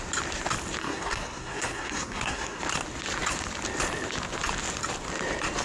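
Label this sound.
footsteps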